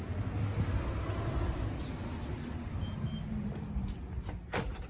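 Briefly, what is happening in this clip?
Outdoor street noise with a low rumble of road traffic.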